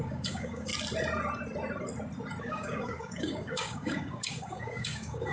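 Close-up eating sounds of a person chewing rice by hand: soft wet chewing and lip smacks, with several sharp mouth clicks spaced through it.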